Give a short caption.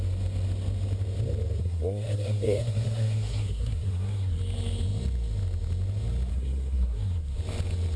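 1979 Volkswagen Golf GTI's engine under race load, heard from inside the cabin as a loud low drone.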